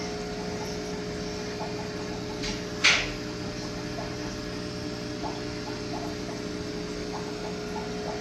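Steady hum of running aquarium equipment, with faint soft blips and a single sharp click about three seconds in.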